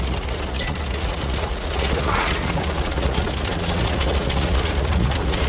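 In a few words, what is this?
rain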